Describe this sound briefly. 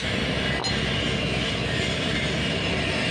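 Sharp metallic taps during a solenoid repair: a quick run of about six.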